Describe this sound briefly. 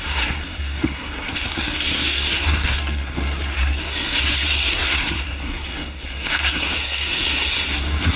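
Wind buffeting the camera's microphone in a heavy, fluttering rumble, over the hiss and scrape of a snowboard sliding across ice.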